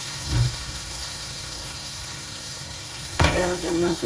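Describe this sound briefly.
Melted butter sizzling steadily in a nonstick pan while a silicone spatula stirs it, with a few sharp knocks of the spatula against the pan.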